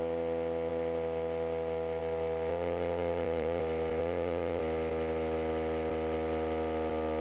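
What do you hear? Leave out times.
Makita cordless combi drill in hammer mode, boring a large masonry bit into a brick: a steady, pitched motor whine. The drill is slowing as its 1.5 Ah battery is nearly flat.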